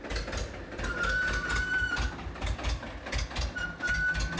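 Escort 335 tractor's three-cylinder diesel engine running at low speed as the tractor creeps forward, with a steady pulsing exhaust beat. A thin high squeal comes in twice, about a second each.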